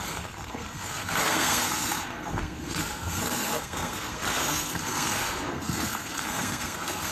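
A sponge loaded with thick soap suds being squeezed and kneaded by hand in a foam-filled sink: wet squelching, which swells with each of several squeezes.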